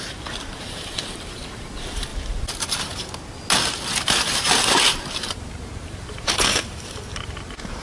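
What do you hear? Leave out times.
Pineapple stalk being cut and broken off during harvest.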